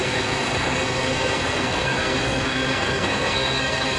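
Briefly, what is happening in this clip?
Freight train of coal hopper cars rolling past on the rails: a steady rumble of wheels with a continuous high-pitched wheel squeal made of several steady tones.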